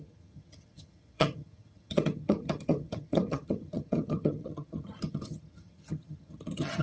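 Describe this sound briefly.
Handling noise from a cordless drill's brushless motor rotor being worked out of the tool's plastic housing: two light knocks.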